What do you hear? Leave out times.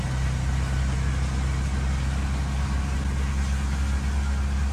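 Auto rickshaw's engine running under way, with road and traffic noise.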